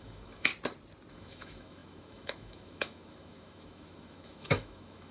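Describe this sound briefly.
Scattered sharp clicks and crackles of hands picking and pulling at a tightly packed parcel to get it open, about seven irregular snaps.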